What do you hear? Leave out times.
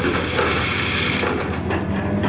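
Komatsu hydraulic excavator running steadily while its bucket digs and scrapes through a pile of crushed stone.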